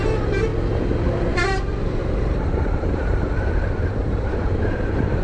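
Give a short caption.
Honda NC750's parallel-twin engine running under the rider at low town speed, with wind and road noise.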